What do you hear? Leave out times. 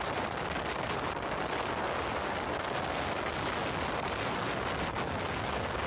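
Strong wind buffeting the microphone with a steady low rumble, over the hiss of Baltic Sea surf breaking on the beach.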